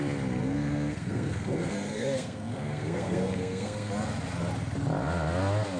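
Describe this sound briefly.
Dirt bike engines revving up and down in short bursts as the bikes climb over rocky ledges, more than one engine heard at once.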